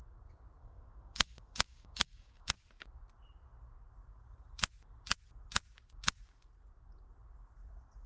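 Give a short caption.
FX Impact M3 air rifle being fired at a paper target.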